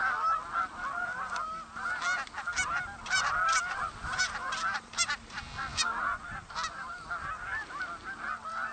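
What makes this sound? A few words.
goose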